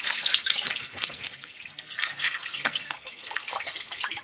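Water running from a plastic tap into a basin, with irregular splashing as pieces of raw meat are washed by hand in a bowl of water.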